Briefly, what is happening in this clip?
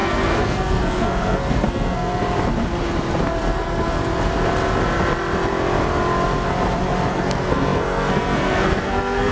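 Ferrari Challenge race car's V8 engine, heard from onboard, pulling hard through the gears.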